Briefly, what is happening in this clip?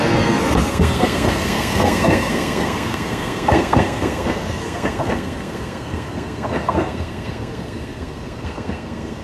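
JR Central 373 series electric multiple unit pulling out.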